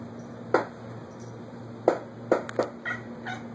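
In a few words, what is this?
cat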